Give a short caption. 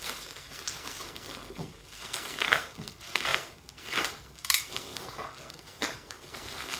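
Plastic bubble wrap crinkling and crackling in irregular bursts as it is handled and pulled off a small bottle by hand.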